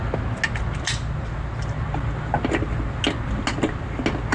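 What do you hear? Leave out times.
Irregular small metal clicks and taps as a TH400 automatic transmission's valve body is handled and worked loose by hand, with a low steady hum underneath.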